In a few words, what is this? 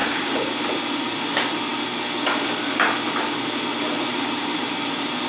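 metal shaper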